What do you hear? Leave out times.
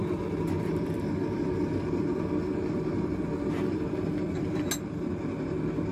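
Gas forge burner running with a steady roar.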